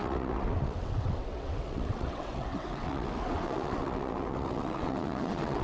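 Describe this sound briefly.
Wind buffeting the microphone over small sea waves lapping: a steady rush with low rumbles.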